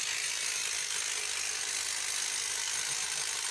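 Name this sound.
power tool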